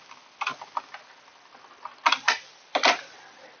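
A few isolated clicks of computer controls: two faint ticks in the first second, then two pairs of sharper clicks in the second half.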